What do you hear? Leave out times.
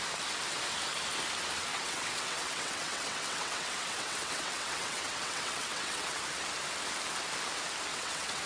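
Steady rain: an even hiss with a few faint drop ticks, used as the masking track of a subliminal affirmation recording.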